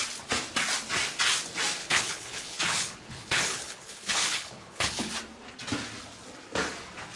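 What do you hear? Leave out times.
Footsteps crunching and scuffing on a gritty floor and stairs, mixed with the rustle of padded jackets.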